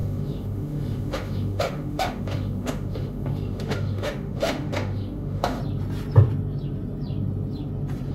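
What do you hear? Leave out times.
Sporadic light clicks and taps of a frying pan being wiped out with a towel and refilled with fresh oil, over a steady low hum.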